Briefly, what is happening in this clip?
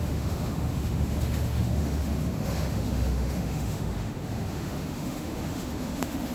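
Passenger ferry's engine and propellers working under load as the boat berths alongside a pontoon, churning the water, with wind buffeting the microphone.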